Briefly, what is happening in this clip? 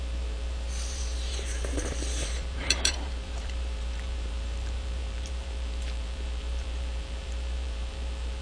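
Steady electrical hum under quiet eating sounds.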